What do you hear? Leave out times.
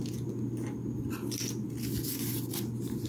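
Plastic Lego pieces clicking and clattering in irregular bursts as they are handled and fitted together.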